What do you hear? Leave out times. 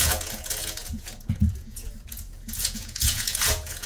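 Trading-card pack wrappers being handled and torn open: crinkling and tearing of foil packaging.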